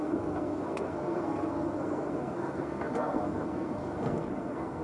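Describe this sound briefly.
A boat's engine running steadily under the fishing, an even low hum.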